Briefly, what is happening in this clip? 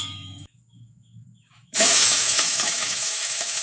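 Sliced onions hitting hot oil in a wok.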